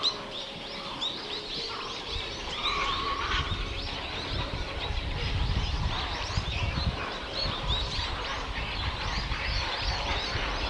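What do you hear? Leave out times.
A grey heron breeding colony: a dense, continuous chorus of many birds calling at once.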